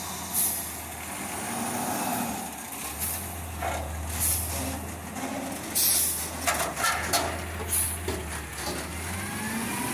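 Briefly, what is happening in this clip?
Peterbilt 320 McNeilus Meridian front-loader garbage truck running.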